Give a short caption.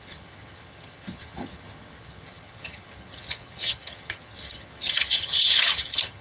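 Foil Pokémon booster pack wrapper crinkling faintly as it is handled.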